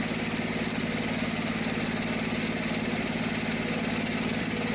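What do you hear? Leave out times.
Circular sawmill running steadily between cuts, its drive engine and spinning head saw holding one constant pitch with no log in the blade.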